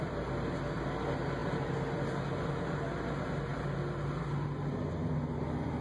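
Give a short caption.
John Deere tractor's diesel engine running steadily, heard from inside the cab while driving.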